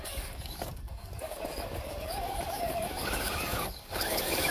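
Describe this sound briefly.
Axial SCX6 RC rock crawler's electric motor and gear drivetrain whining in stop-start spells as it climbs rock ledges, the pitch rising and falling with the throttle.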